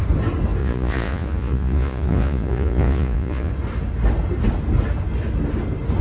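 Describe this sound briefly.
Steam train running on the rails, heard from the car just behind the locomotive's tender: a steady low rumble of the running gear.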